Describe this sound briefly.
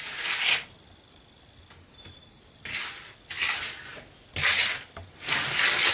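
Insects droning steadily at one high pitch, with a few short bird chirps.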